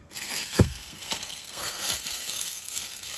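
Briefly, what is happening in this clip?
Clear plastic bags crinkling and rustling in stretches as bagged yarn skeins are handled and moved about.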